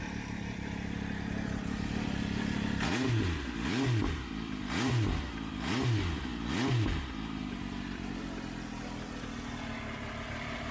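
MV Agusta F3 RC's three-cylinder engine idling through an SC-Project exhaust, revved five times in quick succession about a second apart, each blip rising and falling, then settling back to a steady idle.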